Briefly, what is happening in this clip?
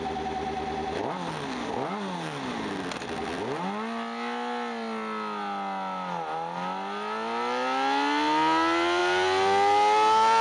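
Suzuki GSX-R sport bike's inline-four engine running under way.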